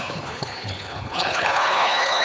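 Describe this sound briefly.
Players shouting to one another in a large, echoing gym, with basketballs bouncing on the hardwood court.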